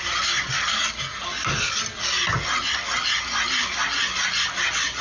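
Whisk stirring thick enchilada sauce in a saucepan, in repeated scraping strokes against the pan, with two sharper knocks a little under two seconds and about two and a half seconds in.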